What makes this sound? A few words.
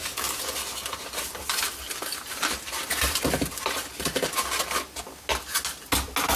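ribbon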